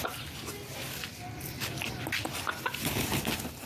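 Rooster clucking in short, scattered calls, with its wings flapping near the end.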